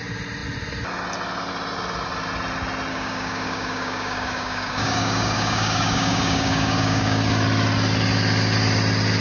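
Timberjack 230 skidder's Detroit diesel engine idling steadily. It becomes noticeably louder about five seconds in, when it is heard close up.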